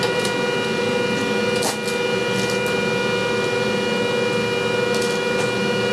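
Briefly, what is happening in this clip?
Steady mechanical hum made of several fixed pitches, with a few faint clicks.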